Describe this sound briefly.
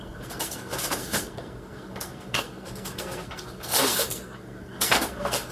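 Cutlery clinking and clattering in a series of irregular knocks as someone searches for a spoon.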